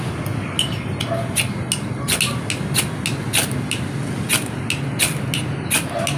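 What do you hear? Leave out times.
Light metallic clicks and clinks of a small camping alcohol stove and its metal pot stand being handled and set up.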